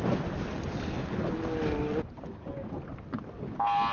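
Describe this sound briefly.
Wind buffeting the microphone and water rushing around a moving boat.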